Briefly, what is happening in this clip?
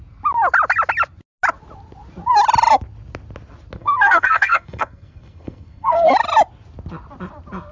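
Quail calling.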